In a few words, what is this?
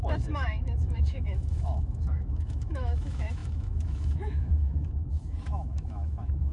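car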